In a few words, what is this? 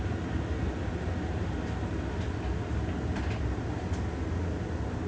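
elevator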